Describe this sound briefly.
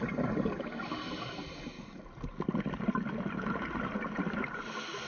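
Scuba diver breathing through a regulator underwater: a short hiss on each inhale.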